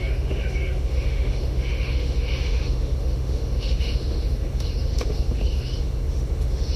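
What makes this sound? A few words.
bird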